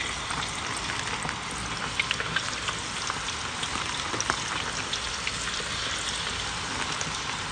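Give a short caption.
Chicken wings deep-frying in peanut oil at about 350°F in a wok: a steady sizzle with scattered crackling pops.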